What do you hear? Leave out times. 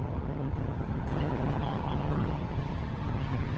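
City street traffic.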